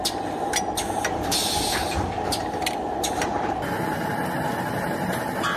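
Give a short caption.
Automatic vertical brass hot-forging press line running: quick metallic clanks and clicks of parts.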